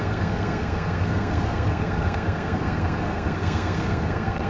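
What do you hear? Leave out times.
A vehicle engine idling steadily, an even hum that doesn't change.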